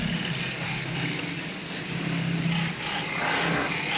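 Steady machine din of a sewing workshop: industrial sewing machines running, with a low hum that holds for long stretches and drops out about three seconds in.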